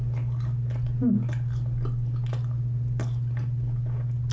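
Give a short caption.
Close-miked chewing and crunching of sauced fried chicken and fried rice balls, with many small wet mouth clicks and crackles scattered through, over a steady low hum.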